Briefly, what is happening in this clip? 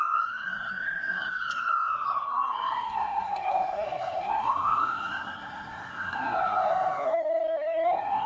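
Truck engine running.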